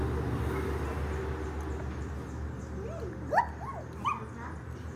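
A few short, high whining calls from an animal, rising and falling in pitch, about three to four seconds in, over a steady low hum.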